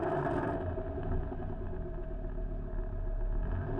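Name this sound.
car engine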